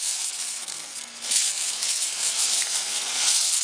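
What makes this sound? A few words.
hose nozzle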